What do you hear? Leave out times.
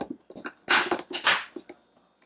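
Glass meal-prep containers being closed: plastic lids with locking clip tabs pressed on and snapped shut, and the containers set down and stacked on the countertop.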